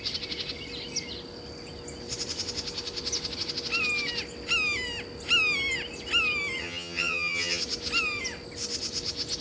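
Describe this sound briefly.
Insects in a morning chorus.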